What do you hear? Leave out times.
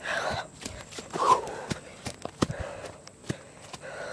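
Footsteps on a forest trail, leaves and twigs crunching underfoot in an uneven walking rhythm, with a few brief sounds of the walker's voice and breathing.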